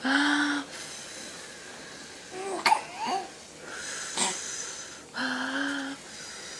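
Baby blowing raspberries: two voiced lip buzzes of under a second each, one just after the start and one about five seconds in, with a short wavering coo between them.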